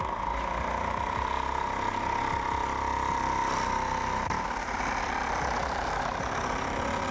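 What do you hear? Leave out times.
Homemade MDF scroll saw driven by a 775 DC motor, running with a steady high whine as its reciprocating blade cuts through a PVC sheet.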